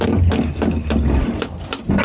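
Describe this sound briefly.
Live mud crabs and a kitchen knife being handled on a cutting board: scattered clicks, taps and scrapes of shell, claws and blade against the board, coming irregularly and in quick clusters.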